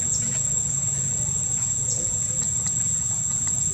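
Insects droning steadily at one high pitch, with three brief falling chirps over the drone, about two seconds apart.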